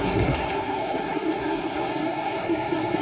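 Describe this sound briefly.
Doosan crawler excavator's diesel engine running steadily while it digs gravel and swings it into a tipper truck.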